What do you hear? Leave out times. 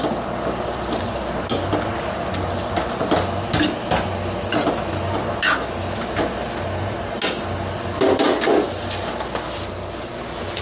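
Metal spatula scraping and knocking against a metal wok as chunks of chicken and pork adobo are stirred: irregular clacks.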